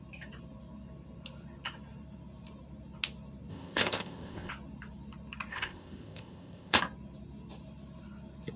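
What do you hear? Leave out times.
Irregular light clicks and taps of small plastic makeup items being handled, as a mascara tube is picked up and opened, over a low steady hum.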